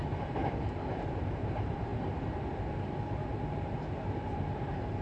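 Running noise of a Hankyu 6300 series electric train car, recorded over the line breaker under the floor: a steady, loud rumble of wheels and running gear with a faint steady high tone.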